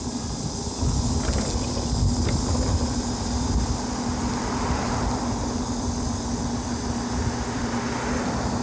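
Wind buffeting the microphone while riding an electric bike along a road, over a steady low hum. Near the middle, a car swells up and fades as it passes close by.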